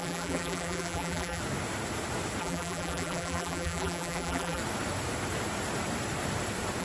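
Small waterfall cascading through a rock cleft into a shallow pool, a steady, even rush of water.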